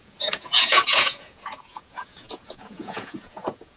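Greeting-card stock rustling as the cards are handled: two short rustles about a second in, then near silence.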